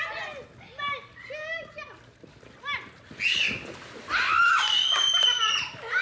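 Girls shouting and talking in a pool, with a splash about midway as one falls off an inflatable float into the water. One long high scream near the end.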